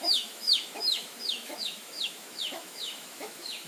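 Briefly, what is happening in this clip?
An animal calling.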